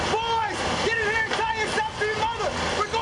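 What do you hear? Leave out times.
A man yelling wordlessly in a string of short, high-pitched cries that arch up and down, over a steady rushing noise.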